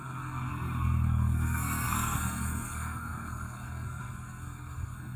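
A motor vehicle passing close by on the road. Its engine hum swells to a peak about a second in, then slowly fades.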